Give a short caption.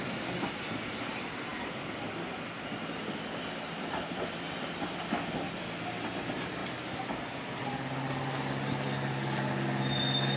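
S&DJR 7F 2-8-0 steam locomotive No. 53809 running into the station with a train of coaches.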